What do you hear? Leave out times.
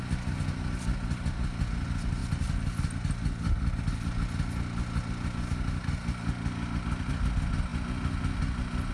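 1979 Ski-Doo Everest 500 snowmobile's 500cc Rotax two-cylinder two-stroke engine idling steadily.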